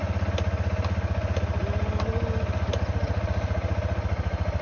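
SYM VF3i 185 scooter's single-cylinder four-stroke engine idling with a steady, even pulse.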